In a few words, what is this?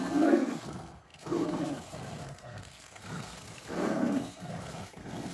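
tiger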